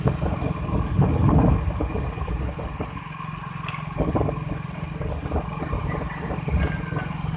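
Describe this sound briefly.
Gusty wind rumbling on the microphone over a steady low hum.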